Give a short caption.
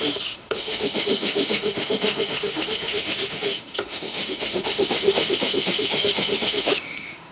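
Blue coloured pencil shading on drawing paper.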